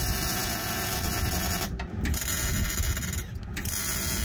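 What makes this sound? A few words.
MIG welder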